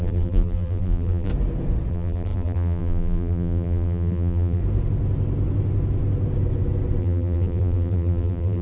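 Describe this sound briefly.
Scania R450 lorry's 13-litre six-cylinder diesel engine running steadily on the move.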